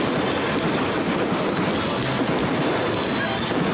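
Fireworks display in full barrage: many shell bursts and crackles overlapping into a dense, steady rumble, with no single bang standing out.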